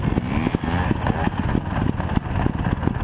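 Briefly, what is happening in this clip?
Wind buffeting a helmet-mounted action camera's microphone: a loud, steady low rumble full of crackles.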